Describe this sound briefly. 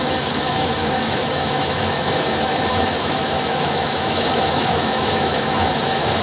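Rotary veneer peeling lathe running steadily: electric motors and a chain drive turn a log against the peeling knife and ribbed roller. It makes a continuous mechanical noise with a few faint steady tones through it.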